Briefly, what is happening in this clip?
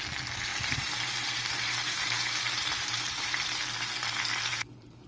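Whole spices and raw mango slices sizzling in hot oil in an iron wok.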